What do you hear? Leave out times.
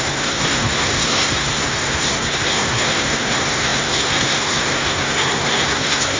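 Heavy rain pouring steadily.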